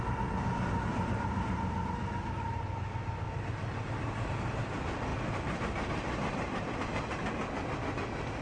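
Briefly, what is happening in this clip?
Freight train passing close by.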